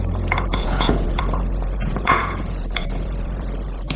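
Wooden chopsticks stirring cornstarch-coated peanuts in a ceramic bowl: scattered light clicks and clinks of sticks and nuts against the bowl, with one sharper knock a little past halfway.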